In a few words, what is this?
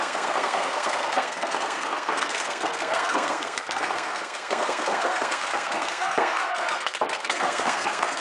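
paintball marker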